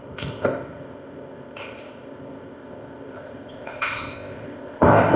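A spoon and dishes clinking and knocking on a table during a meal: about five short, sharp knocks, the loudest near the end.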